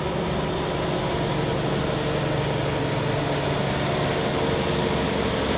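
Hi-rail water truck's diesel engine running steadily as the truck rolls slowly along the railroad track, its hum growing gently louder as it draws near.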